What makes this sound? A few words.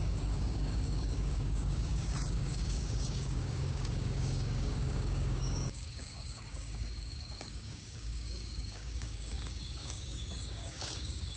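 insects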